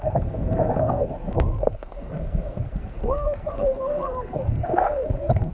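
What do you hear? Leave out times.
Water sloshing and gurgling, heard muffled through a submerged action camera's waterproof housing as it moves underwater.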